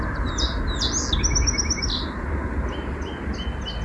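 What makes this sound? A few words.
bird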